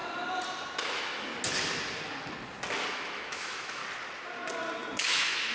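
Sharp clacks and knocks of inline hockey play, from sticks and puck, ringing out in a large hall, the loudest about four and a half seconds in.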